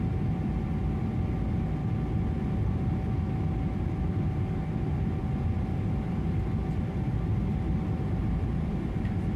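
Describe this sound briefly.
Steady cabin roar inside a Boeing 777-300ER on approach with its landing gear down, a mix of engine and airflow noise with a faint steady hum in it.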